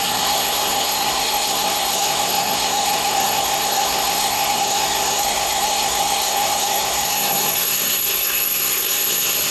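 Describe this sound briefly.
SDS Max hammer drill running a large masonry core bit into brick. It starts abruptly with a steady whine.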